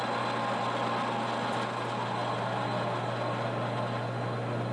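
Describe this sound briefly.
Metal lathe turning a turbo compressor housing while a boring bar cuts its bore to fit a larger billet wheel.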